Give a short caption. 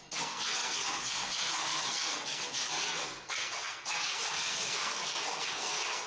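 A long-handled scraper or sanding head worked back and forth over a plaster wall to prepare it for paint.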